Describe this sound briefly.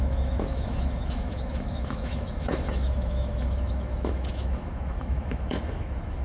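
Tennis rally on a hard court.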